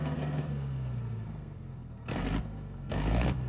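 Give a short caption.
Tractor engine being revved through a newly fitted 'Cheetah 2' silencer on a tall vertical exhaust stack.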